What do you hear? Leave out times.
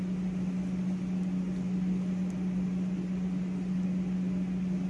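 A steady, low mechanical hum runs without a break, with an even hiss over it from spices frying in oil in a large stainless steel pot on a gas burner.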